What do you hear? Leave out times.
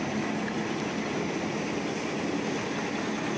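Automatic wet-wipe folding and packing machine running at production speed: a loud, dense, steady mechanical clatter.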